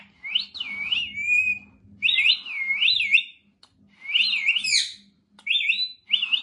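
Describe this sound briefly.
Rose-ringed (Indian ringneck) parakeet whistling a string of high, sliding phrases that swoop up and down, in short runs with brief pauses.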